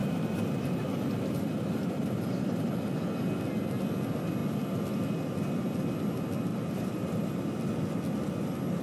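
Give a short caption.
Airbus A320 jet engines spooling up to takeoff power, heard from inside the cabin over the wing.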